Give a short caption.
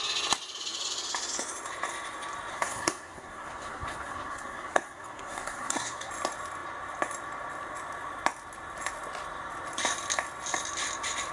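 Small G-scale freight cars rattling along the track with frequent sharp clicks of wheels over rail joints.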